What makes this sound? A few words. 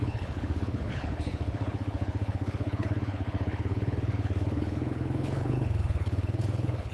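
engine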